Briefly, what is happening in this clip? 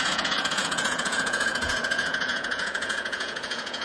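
Ride-on miniature railway locomotive hauling a train of goods wagons passes by.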